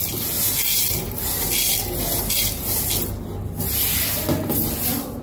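Dry mustard seeds and other whole spices sliding off a ceramic plate into a stainless steel mixer-grinder jar, in several short hissing swishes as they are tipped and pushed along.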